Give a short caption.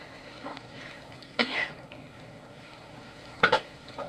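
Metal spoon stirring fried crickets and garlic in an aluminium pan, scraping and clicking against the metal at an irregular pace, over a faint sizzle of frying.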